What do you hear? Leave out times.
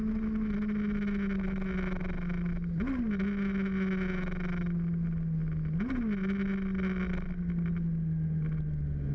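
On-board sound of a Suzuki GSX-R1000 sport motorcycle's inline-four engine running hard under wind rush, holding a steady high note through the bends.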